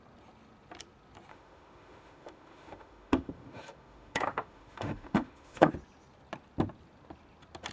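Irregular knocks and clicks of a screwdriver and small metal parts against the wooden stock and table as a screw is taken out of an Original Model 50 air rifle during dismantling. They are sparse at first and louder and more frequent from about three seconds in.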